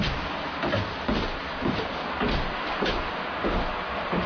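A steady series of dull, heavy thumps, about three every two seconds, each one dropping into a low boom.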